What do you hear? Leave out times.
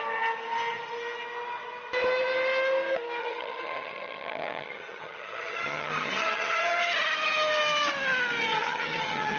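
2012 Formula One cars' 2.4-litre V8 engines running at high revs on track, their pitch stepping with gear changes.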